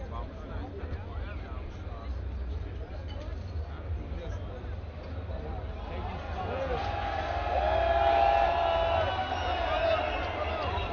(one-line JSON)
{"title": "kreuzberg, kotti, mayday", "date": "2009-05-01 23:30:00", "description": "01.05.2009 23:30 may day party and demonstration against capitalism & co.\npolice fighting with the left wind black block", "latitude": "52.50", "longitude": "13.42", "altitude": "43", "timezone": "Europe/Berlin"}